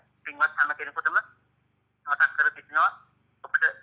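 Speech: a man talking over a telephone line in short phrases with brief pauses.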